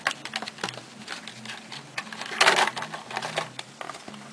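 Clear plastic packaging handled on a wooden table: a run of light clicks and crinkles, with a louder rustle of plastic about two and a half seconds in. A faint low hum runs underneath.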